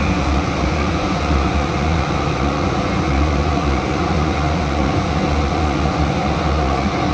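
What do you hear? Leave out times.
MTR Rotem EMU (K-Train) running at speed through a tunnel, heard from inside the passenger car: a steady rumble of wheels on rail and running noise.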